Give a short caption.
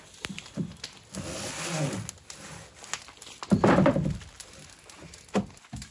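Plastic tarp crinkling and rustling in swells as it is pulled up and spread over a roof.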